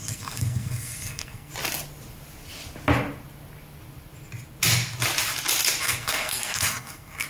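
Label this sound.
spatula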